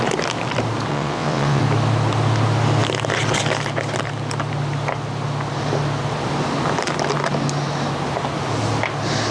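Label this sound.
foil wrapper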